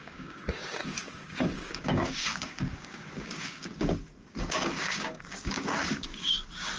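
Irregular knocks and clicks of objects being handled, loudest about two seconds in and again near the five-second mark.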